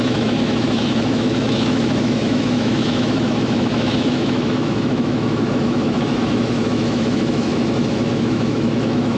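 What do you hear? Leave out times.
EMD 16-567B two-stroke Roots-blown V16 diesel of the GM27 locomotive running steadily under way, a loud, even engine drone with no change in pitch or level.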